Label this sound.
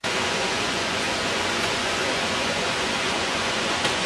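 stream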